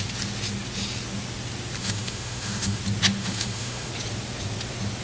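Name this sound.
room tone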